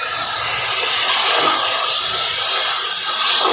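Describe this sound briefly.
Chicken and tomatoes frying in a pressure cooker, a steady sizzle, while a spatula stirs and scrapes the pot.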